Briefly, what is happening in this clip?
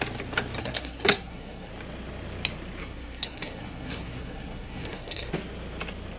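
Tools and hard plastic tool cases clattering and clicking as they are rummaged through and handled, with sharp knocks scattered throughout.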